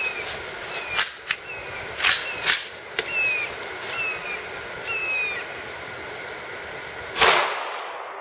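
A single 9mm pistol shot about seven seconds in, sharp and loud with a brief echo. A few light clicks come before it.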